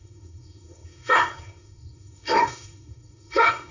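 A dog barking three times, short barks about a second apart.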